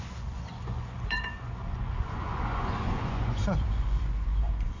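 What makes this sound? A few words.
brake caliper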